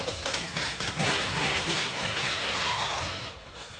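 Roller coaster train rattling along its track, fading away near the end, with a brief falling squeal about three seconds in.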